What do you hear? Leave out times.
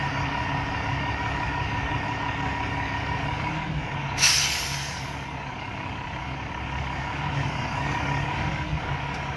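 A 2007 International 7600 bulk feed truck's diesel engine running steadily, with whining tones that come and go in stretches while the unloading auger is raised.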